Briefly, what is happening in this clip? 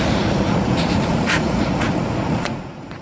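Circa-1978 Western Auto Citation (Lasko 3714) wide-blade box fan running with a steady motor hum that slowly winds down, having just been switched from high to low speed.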